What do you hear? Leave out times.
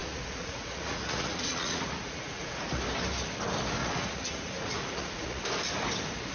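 Kobelco hydraulic excavator's diesel engine running steadily while it digs into a sand and rock slope, with scattered sharp knocks and clatter of the bucket against rock.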